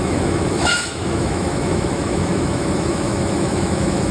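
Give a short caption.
Rapeseed pouring from a tipping grain trailer onto the grate of an intake pit.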